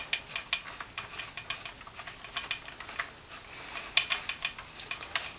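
Light, irregular clicks and scrapes as a threaded suppressor is screwed onto the muzzle of an airsoft AK, with a few sharper clicks in the second half.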